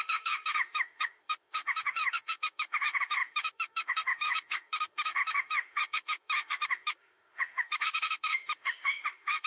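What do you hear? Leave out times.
Common moorhen calls recorded for use as a hunting call.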